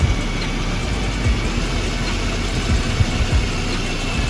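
Cordless drill with a 7/32-inch bit boring through a plastic fender bumper into the side of a Sea-Doo, the motor running steadily with a faint whine that rises slightly in pitch and stops near the end.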